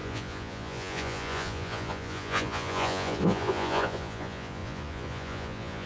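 Rustling and a cluster of knocks over a steady low rumble, with the sharpest knock about halfway through and two more near the end.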